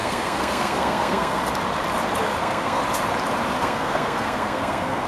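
Steady city traffic noise: cars driving across a paved square, an even wash of sound with no single event standing out.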